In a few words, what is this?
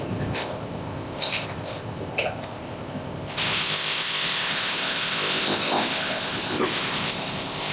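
wok frying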